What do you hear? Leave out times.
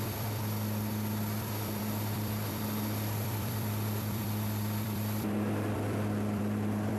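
Propeller aircraft engines droning steadily, heard inside the cabin: a deep, even hum with a slow pulsing beat.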